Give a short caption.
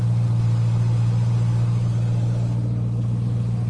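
2003 Ford Mustang SVT Cobra's supercharged 4.6-litre DOHC V8 idling steadily with the hood open.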